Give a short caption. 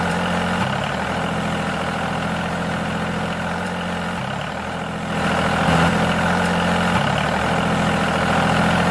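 Tractor engine idling steadily.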